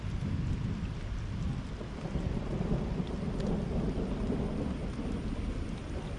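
Low rolling rumble of distant thunder, swelling about half a second in and rumbling on without a break.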